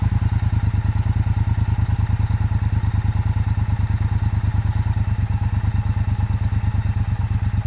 sounds of triumph bonneville speedmaster motorcycle stereo
various sounds of a bonneville speedmaster motorcycle
bonneville, motorcycle, speedmaster